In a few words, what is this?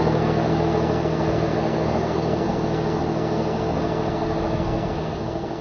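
car engine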